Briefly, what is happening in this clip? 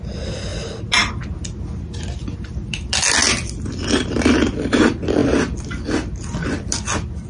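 Close-up eating sounds.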